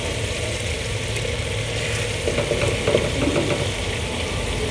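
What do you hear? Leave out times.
Beef masala with onion, ginger and garlic sizzling in plenty of oil in a pressure cooker pot, a wooden spoon stirring through it with a few light scrapes and taps against the pot: the bhunai, the browning stage of haleem.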